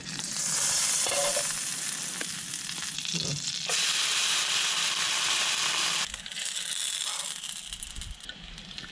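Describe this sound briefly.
An egg frying in a small camping frying pan on a gas canister stove: sizzling that swells and fades, with sharp clicks and scrapes of a utensil against the pan.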